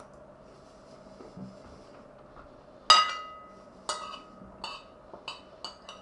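Cutlery clinking against a ceramic plate while eating. One sharp, ringing clink comes about three seconds in, followed by about six lighter clinks.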